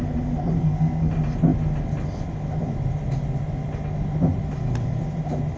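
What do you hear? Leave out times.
A battery-electric city bus running, giving a steady electric hum over a low rumble.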